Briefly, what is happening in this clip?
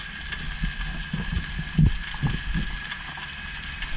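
Underwater ambience heard through a camera housing while spearfishing: a steady hiss scattered with fine crackling clicks and a faint steady high whine, broken by a few dull low knocks.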